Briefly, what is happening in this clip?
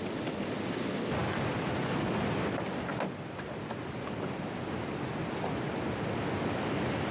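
Steady rushing outdoor noise of wind and moving water, with a few light clicks.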